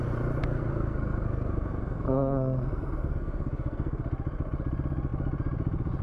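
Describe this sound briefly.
Motorcycle engine running steadily at low speed as the bike rolls slowly along a rough dirt road.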